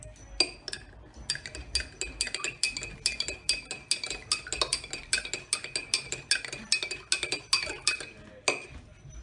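Teaspoon stirring a powdered drink in a heavy glass tumbler, clinking quickly against the sides about four times a second while the glass rings. The stirring stops about a second before the end.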